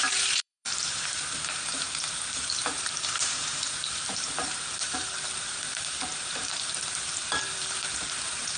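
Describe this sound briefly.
Sliced onions sizzling in hot oil in a granite-coated pot, with a wooden spatula scraping and clicking against the pan as they are stirred; the onions are being sautéed to half-cooked.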